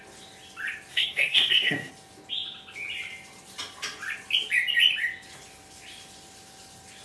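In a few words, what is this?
bulbul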